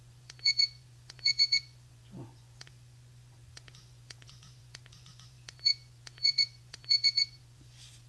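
Garrett Pro-Pointer AT pinpointer beeping as its settings are stepped through: one short beep, then two, then three, and the same one-two-three sequence again about five and a half seconds in. Each group of beeps marks one setting level.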